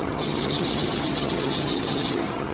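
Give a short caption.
Chalk scratching on a chalkboard as words are written.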